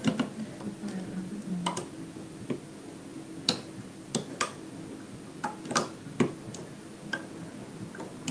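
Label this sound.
band loom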